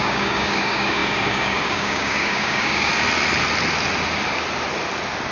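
Steady road traffic noise: engines running and tyres on the road, with a constant low engine hum that eases slightly near the end.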